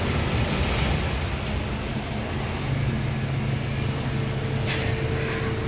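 Steady low hum and noise from machinery in a workshop. A steady tone joins about two-thirds of the way in, and there is a single sharp click shortly after.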